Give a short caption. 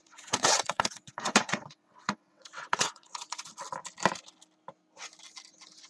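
Hands handling a tinplate CD carry case close to the microphone: a busy run of metallic clicks, clinks and rattles with rustling.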